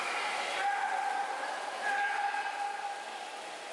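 Two long, drawn-out shouted calls, about a second in and again about two seconds in, echoing in a large indoor pool hall over a steady wash of hall noise.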